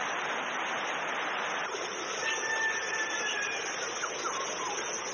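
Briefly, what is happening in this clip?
Small jungle waterfall rushing steadily.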